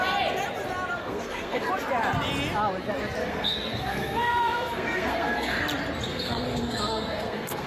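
A basketball bouncing on a gym's hardwood floor a few times, with shouts and chatter from players and spectators.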